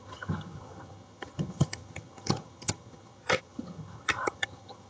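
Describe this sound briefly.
Irregular sharp clicks and pops, about a dozen scattered through, with faint muffled voice sounds briefly between them, heard over a live video-call audio line.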